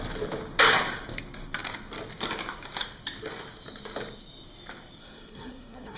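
Irregular clicks, knocks and rustles of objects and clear plastic packaging being picked up and set down on a glass tabletop while it is cleared, with one louder clatter about a second in and the handling growing quieter toward the end.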